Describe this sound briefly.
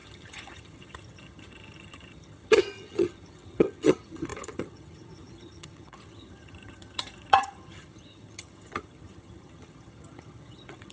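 A large stainless steel soup pot over a wood fire: scattered sharp metal clanks of lid and ladle against the pot.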